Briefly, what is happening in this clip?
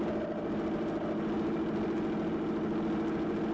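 John Deere 770 compact tractor's three-cylinder diesel engine running steadily, heard from right on the hood as the tractor drives over snow.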